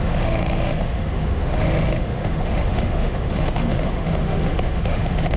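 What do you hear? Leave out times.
Steady low rumble of an electric kickboard ridden over brick paving, with wind noise on the action camera's microphone and scattered light clicks and rattles.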